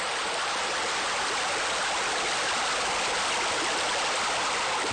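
Water spilling from a wall water feature into a spa, a loud steady rush of falling water.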